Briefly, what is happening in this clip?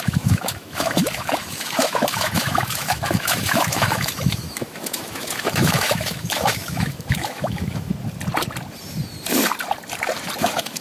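Vizslas' paws splashing and sloshing through shallow muddy puddles, an irregular run of wet splashes and slaps.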